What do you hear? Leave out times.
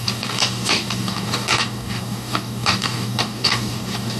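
Small paper gift box being handled and its ribbon untied: irregular light clicks and rustles of paper and card, over a steady low hum.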